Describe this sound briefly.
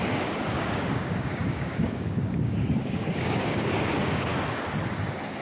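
Small sea waves breaking and washing up a sandy shore, with wind buffeting the microphone.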